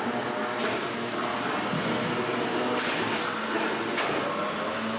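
Beetleweight combat robots' horizontal spinner weapons whirring steadily, with three sharp metal impacts as the robots hit each other: about a second in, at three seconds and just after four seconds.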